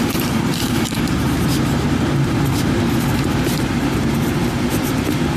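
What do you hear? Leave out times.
Pen scratching across paper as equations are written out by hand, over a faint steady background hum.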